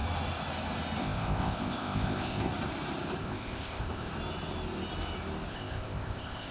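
Heavy diesel engines of mobile cranes and excavators running, with a deep drone that eases off about one and a half seconds in. A reversing alarm beeps faintly in the second half.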